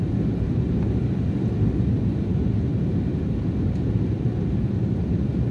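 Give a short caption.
Steady cabin noise inside a jet airliner flying level above the clouds: a constant low rumble of engines and rushing airflow that does not change.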